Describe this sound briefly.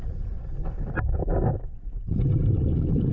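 Scuba breathing heard underwater: a constant low rumble and gurgle of regulator bubbles.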